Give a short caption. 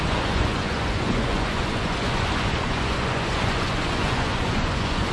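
Turbulent white water churning and rushing below a weir, a steady, even rush of water.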